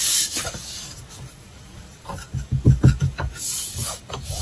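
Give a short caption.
Apple Magic Keyboard case for an 11-inch iPad Pro being handled, with soft rubbing and brushing against the case.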